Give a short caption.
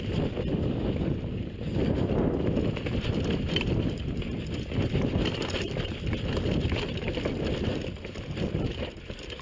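Downhill mountain bike descending a dirt trail at speed: a steady low rush of wind on the microphone mixed with tyre rumble, with scattered rattles of the bike over bumps.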